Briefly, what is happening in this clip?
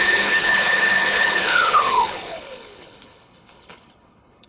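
Vacuum cleaner switched on.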